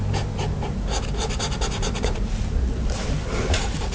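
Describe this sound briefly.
Pencil sketching on paper close to the microphone: a steady run of soft, quick scratching strokes, with a few faint clicks here and there.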